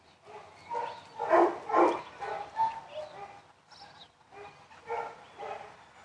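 Dogs barking, a few short barks at a time, loudest about one and a half seconds in and again near the end.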